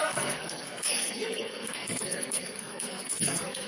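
Basketball gym sounds: a voice calling out fades right at the start, then a single sharp smack about a second in is the loudest sound, followed by a few scattered lighter taps and clicks.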